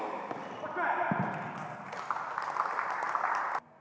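Tennis ball struck by a racket right at the start, then the ball bouncing on an indoor hard court with voices echoing in a large hall. The sound cuts off abruptly near the end.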